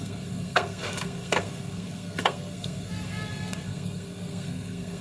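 A wooden spoon stirring curry in a metal pot, giving a handful of sharp, separate clicks and knocks against the pot, over a steady low hum.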